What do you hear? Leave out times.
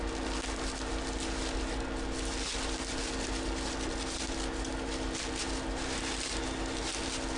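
Packaging and plastic sleeves rustling and crinkling in short, irregular bursts as items are handled, over a steady electrical hum.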